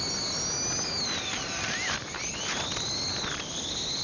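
Electric bike's rear hub motor whining under power at speed, the whine dipping in pitch about halfway through and climbing back, over steady wind and tyre rush.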